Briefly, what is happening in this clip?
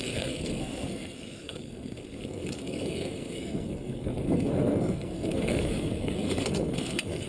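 Mountain bike riding down a dirt trail, heard from a chest-mounted GoPro: a steady rumble of wind buffeting and tyres on dirt.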